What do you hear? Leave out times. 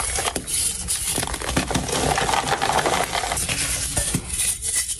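Blocks and loose powder of dyed gym chalk being crushed and crumbled by hand, sped up to double speed: a dense run of crunching and crackling full of small clicks as the chalk breaks and the powder is squeezed.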